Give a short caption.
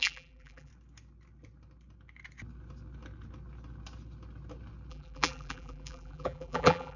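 Kitchen montage of a ceramic pot of soft tofu stew simmering with a steady bubbling hiss, broken by sharp knocks and clinks of a wooden spoon and utensils against the pot as ingredients go in and are stirred.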